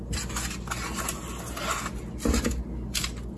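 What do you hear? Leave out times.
A few scratchy scrapes of a plastic spoon scooping icing from a foam plate, with paper rustling as the muffins are handled in their paper liners.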